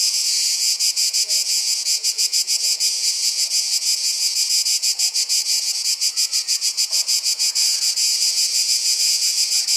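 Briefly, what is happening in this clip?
A dense chorus of summer insects chirring, a high-pitched rapid pulsing that holds steady and loud.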